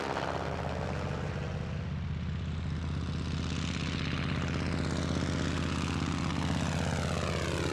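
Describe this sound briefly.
Propeller engines of vintage aircraft making several low passes, one after another.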